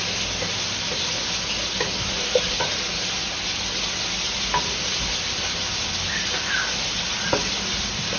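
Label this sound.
frying food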